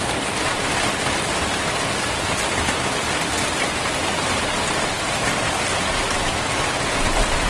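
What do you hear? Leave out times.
Hail falling steadily: a dense, even patter of countless small hits over a constant hiss.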